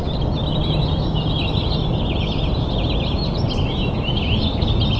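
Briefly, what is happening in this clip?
Dawn chorus: many birds calling at once over a steady low background noise.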